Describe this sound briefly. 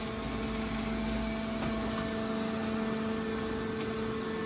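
Hydraulic metal baler's power unit running steadily, a constant hum with a few steady tones.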